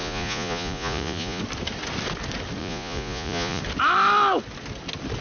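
Rain and wind beating on a car, heard from inside, with scattered taps of drops hitting the roof and windshield. About four seconds in, a person gives one short, loud shout.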